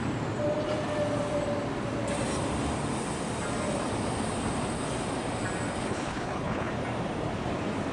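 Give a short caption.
Komatsu container top lifter's diesel engine running under load as it hoists a shipping container off a freight wagon.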